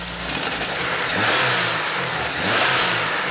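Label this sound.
car engine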